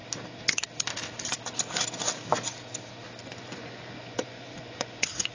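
Side cutters crunching on gold-lidded ceramic chip packages to crack them open: a quick run of sharp clicks and cracks, a few scattered clicks, then the loudest snap near the end.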